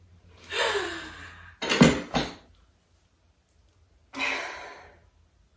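A woman sighs with a falling pitch, then an office chair is set down on the floor with two heavy thumps, then she gives another long breathy sigh.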